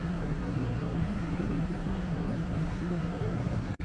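Train at a station platform: a steady low electrical hum over a rumbling background. The hum stops abruptly at a brief dropout near the end.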